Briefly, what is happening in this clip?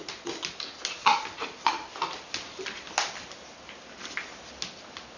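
A Boston Terrier puppy and a piglet scuffling and playing on a hard floor: a rapid, irregular run of small taps and clicks from their feet.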